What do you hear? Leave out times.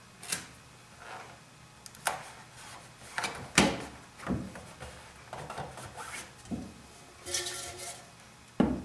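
Hands handling a silkscreen frame and its film positive.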